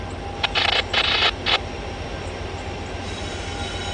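Distant approaching diesel freight train led by a Norfolk Southern SD70ACe locomotive: a low, steady rumble. About a second in comes a short cluster of three quick, higher sounds.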